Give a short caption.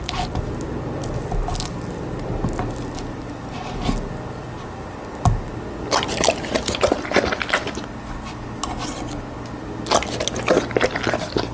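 A Labrador dog chewing and biting pieces of fish fed to it from a fork, in four bursts of wet, crunchy chewing.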